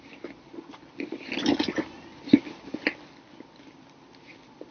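A handbag being handled close to the microphone: soft rustling and scattered small clicks, with a louder burst of rustling about one and a half seconds in.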